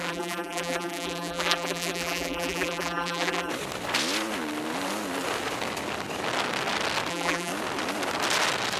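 Motocross bike engine revving up and down, its pitch rising and falling repeatedly as the throttle opens and closes on a dirt track, over a steady rush of wind and track noise.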